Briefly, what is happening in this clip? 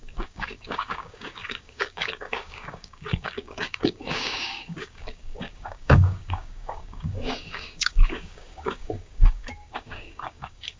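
Close-miked eating sounds: chewing and biting, with many small, sharp, irregular clicks.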